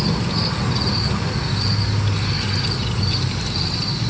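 Outdoor background: a steady low hum with insects chirping high and thin in a regular pulse, about two to three chirps a second.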